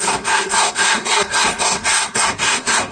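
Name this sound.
hacksaw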